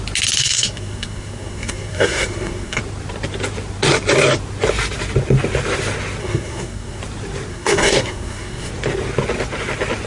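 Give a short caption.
Box cutter slicing through packing tape and cardboard on a parcel box, with scattered scrapes, clicks and short tearing sounds as the box is cut open and its flaps and packaging handled.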